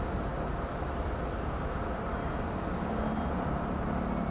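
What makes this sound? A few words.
ambient noise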